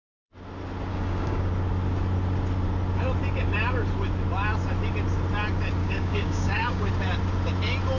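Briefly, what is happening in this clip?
Cabover semi-truck heard from inside the cab while cruising at highway speed: a loud, steady, low engine drone with an even hum.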